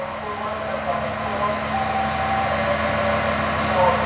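Sound-installation soundtrack playing in the room: a steady rushing noise with a low hum underneath and short pitched fragments over it, swelling up over the first second.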